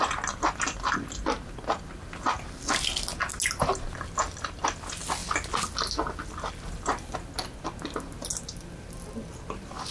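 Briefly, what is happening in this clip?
Close-miked eating of soy-marinated raw lobster and salmon roe with rice: biting and chewing with many sharp wet clicks.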